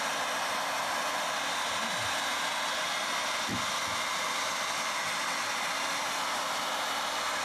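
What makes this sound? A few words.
heat gun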